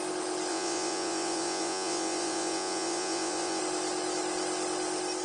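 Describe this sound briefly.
Electric pedicure drill running steadily with a thin whine, its ball-head burr grinding the last hard callus remnants from over a corn on the toe tip.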